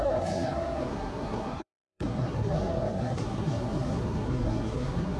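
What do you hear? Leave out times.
Steady low rumble and hum of a Hanshin 5500 series electric train's on-board equipment while the train stands still, with a short faint steady tone now and then.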